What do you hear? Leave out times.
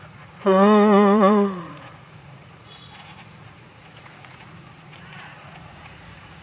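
An animal call.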